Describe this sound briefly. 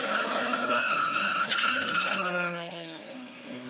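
A car engine revving hard, its pitch sweeping up and down again and again, while the tyres spin and squeal in a burnout-style launch.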